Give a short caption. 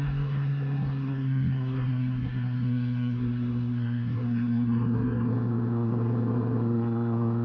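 Audi S4's built 2.2-litre AAN turbocharged five-cylinder through a full 3-inch exhaust with a resonator and no muffler, coming off the throttle at about 135 mph.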